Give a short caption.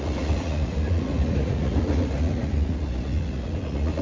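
Double-stack container freight train rolling past close by: a steady, loud rumble of the well cars' steel wheels on the rails, unbroken throughout.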